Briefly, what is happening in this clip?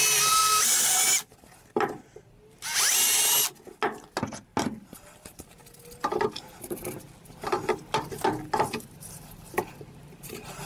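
Cordless drill running in short bursts, drilling pilot holes and driving screws into pine.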